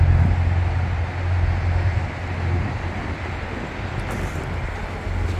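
Corvette Stingray's mid-mounted 6.2-litre V8 idling with a steady low hum. It fades in the middle and grows louder again near the end.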